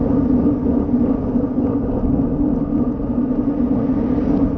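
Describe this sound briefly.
Steady wind rush and rumble on an action camera riding on a road bicycle.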